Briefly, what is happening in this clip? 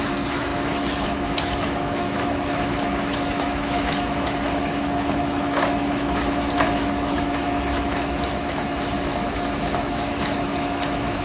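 Laser marking machine with a card-feeding conveyor running: a steady hum with a faint high whine, and irregular light clicks and ticks as the cards are fed through.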